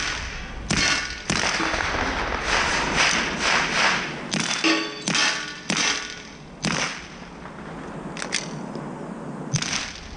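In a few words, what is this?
rifle gunshot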